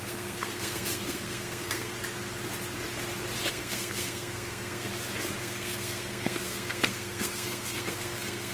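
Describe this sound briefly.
A backpack being handled: soft fabric rustles and scattered small clicks.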